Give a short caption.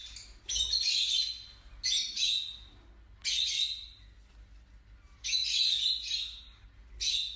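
Ring-necked parakeets in a nest box squawking.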